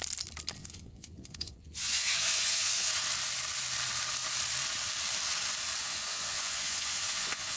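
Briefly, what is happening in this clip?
Food sizzling in a frying pan.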